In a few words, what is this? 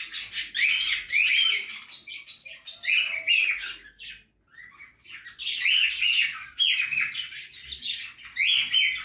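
budgerigar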